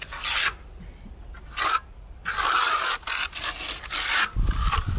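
Bonding cement being spread and pressed onto a cinder block wall: a run of about five short, rough scraping strokes against the block.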